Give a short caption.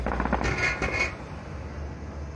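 Fireworks display: aerial shells bursting in the sky.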